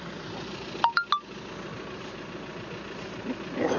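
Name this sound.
road traffic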